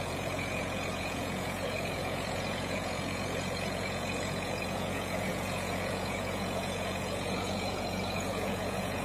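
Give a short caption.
John Deere tractor's diesel engine running a tractor-drawn blower sprayer: a steady engine hum under the rushing air of the sprayer's fan.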